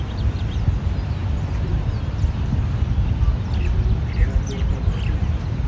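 Steady low rumble of wind on the microphone, with small birds chirping faintly in the background: a cluster of quick, falling chirps past the middle.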